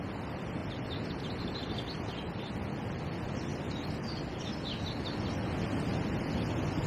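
Strong wind rushing steadily on the microphone and through reeds and trees, with small birds chirping now and then above it.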